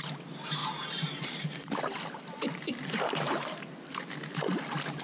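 Water sloshing and splashing close by in short, irregular bursts, with one sharp click about two seconds in.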